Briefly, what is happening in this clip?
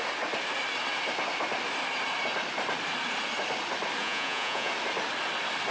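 ÖBB Eurocity passenger coaches passing close at speed: a steady loud rush of wheels on rail with a continuous rapid clatter, and a thin high squeal from the wheels on the curve.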